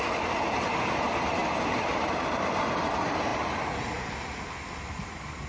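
Railway passenger coaches passing close by, a steady rushing rumble of wheels on rail that fades away after about four seconds.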